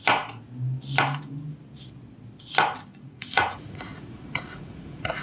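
Chef's knife slicing through a celery stalk onto a wooden cutting board: four sharp cuts about a second apart, then three lighter ones near the end.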